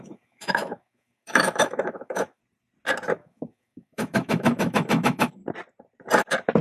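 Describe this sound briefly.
Steel parts clinking and tapping as a ball bearing, nut and wrenches are handled on the mortiser's spindle shaft.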